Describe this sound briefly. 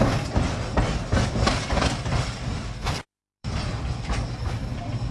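Tram running along the track, heard from on board.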